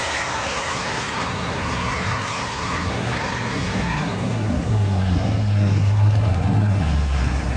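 Off-road 4x4 engines running hard in a drag race, the engine note shifting up and down in pitch over a steady rush of noise, and growing louder and deeper about five seconds in.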